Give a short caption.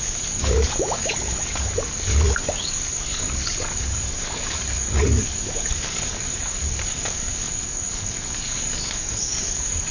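A herd of peccaries foraging.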